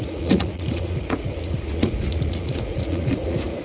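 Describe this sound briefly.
Knife and gloved hand working a bluegill on a plastic cutting board while skinning it.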